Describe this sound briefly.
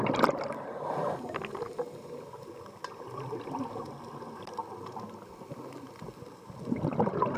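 Scuba regulator exhaust.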